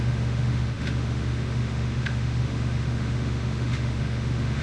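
A steady low mechanical hum runs throughout. Over it come a few faint, short clicks as a small metal spatula spreads putty on a 3D-printed part.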